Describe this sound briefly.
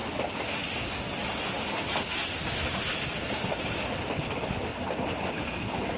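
Millat Express passenger train running at speed, heard from on board: a steady rumbling rush of the carriages with the wheels clicking over rail joints now and then.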